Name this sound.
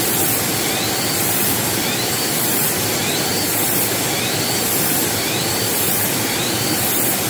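forest ambience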